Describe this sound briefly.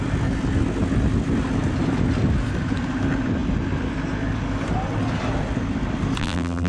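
Open safari game-drive vehicle driving off-road through bush, its engine running steadily under a haze of wind and rolling noise, with scattered clicks and knocks.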